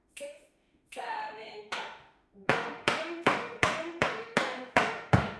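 Metal taps on tap shoes striking a wooden tap floor: about eight sharp, evenly spaced taps, a little under three a second, in the second half.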